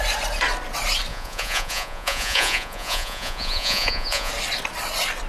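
A spoon stirring and scraping sour cream into a stroganoff sauce in a cast iron skillet, in irregular strokes.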